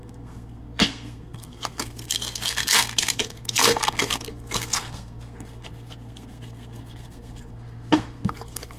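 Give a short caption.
Foil trading-card pack being torn open by hand, its wrapper crinkling. The tearing and crinkling come in two spells.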